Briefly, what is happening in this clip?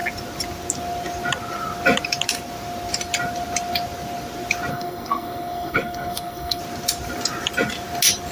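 Scattered faint clicks and light taps of small model railway coach parts being handled and set down on a table.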